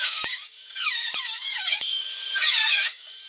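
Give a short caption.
Handheld power cutting tool slicing through the thin sheet metal of a car body's wheel well in repeated bursts.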